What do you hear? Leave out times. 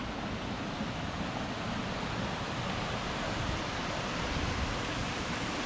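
Steady rush of flowing brook water, a full even hiss.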